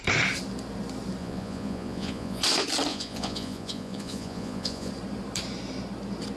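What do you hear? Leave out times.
Plastic water bottles flipped and landing with knocks and thuds on a tiled floor and into a plastic bucket, about seven separate impacts.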